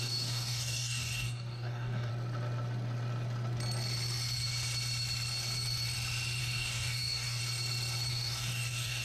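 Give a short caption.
Electric belt sharpener running with a steady low hum of its motor.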